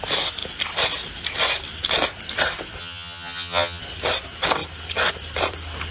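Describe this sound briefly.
Close-miked eating: many short wet clicks and smacks of chewing.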